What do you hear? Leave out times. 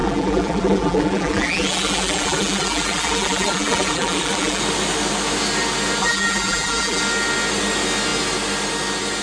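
Router on a Torque Workcentre cutting a recess into a wooden sushi board, over the steady hum of a dust extractor.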